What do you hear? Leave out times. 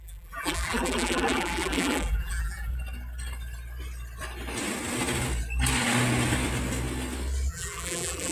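Engine of a van or small truck heard from inside the cab while driving, its note rising and falling with the throttle.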